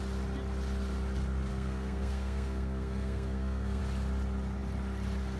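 Motorboat engine running at a steady speed with an even hum, under the rushing noise of water along the hull and wind.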